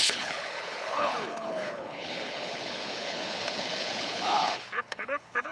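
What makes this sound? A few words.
rocket motor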